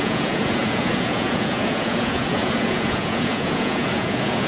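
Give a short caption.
WashTec rollover car wash dryer, its big blowers running and blasting air over the car in a steady loud rush, with a faint high whine in the first part.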